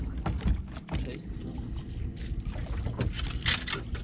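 Low wind and water noise around a bass boat, with a run of sharp clicks and clatters about three and a half seconds in as a fishing rod is grabbed from among the rods on the deck.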